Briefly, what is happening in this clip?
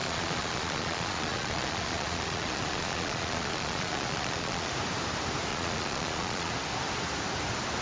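River rapids: water rushing white over boulders, a loud, steady rush.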